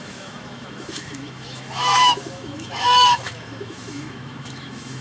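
White domestic goose honking twice, two short honks about a second apart near the middle.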